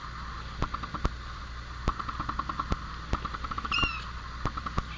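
Three-week-old kitten giving two short, high-pitched mews, one about four seconds in and one rising and falling near the end, over light clicking throughout.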